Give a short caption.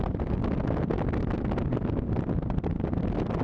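Wind buffeting hard on the microphone of a camera mounted outside a moving car, over a steady low rumble of road noise.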